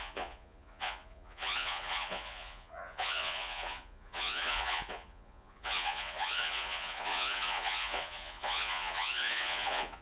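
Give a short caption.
Electric drive motor and tracks of a small tracked RC car whirring in short bursts with brief stops as it is driven back and forth on carpet, the pitch rising within some bursts.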